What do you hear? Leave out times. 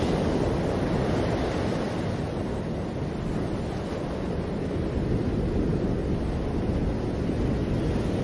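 Ocean surf breaking over rocks and washing up a sandy beach.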